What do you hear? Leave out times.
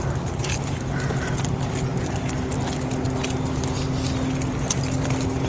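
Light metallic jingling and clicking from a dog's leash clip and harness hardware as she sniffs and walks, over a steady low background rumble.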